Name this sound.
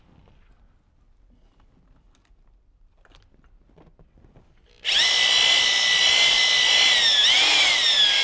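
power drill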